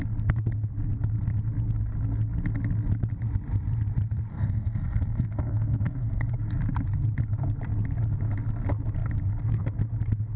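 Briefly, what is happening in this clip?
Cyclocross bike ridden fast over grass and dirt, making a steady rumble with wind on the bike-mounted microphone. Scattered clicks and knocks come from the bike rattling over rough ground.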